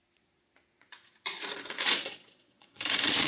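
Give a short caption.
Bally electromechanical slot machine played several times over: each handle pull sets off a burst of mechanical clicking and clunking as the reels spin and stop.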